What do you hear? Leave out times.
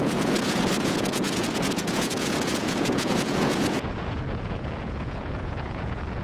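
Wind rushing over the microphone of a motorbike rider at road speed, a steady noisy rumble.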